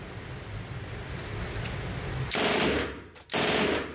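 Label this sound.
submachine gun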